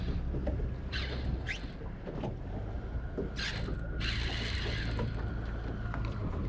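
Boat sounds: a low, steady motor hum with water washing against the hull, and two short splashy rushes about a second and a half and three and a half seconds in.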